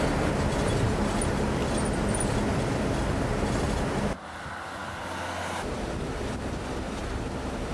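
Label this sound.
vehicle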